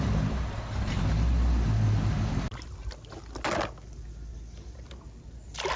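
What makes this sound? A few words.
rally car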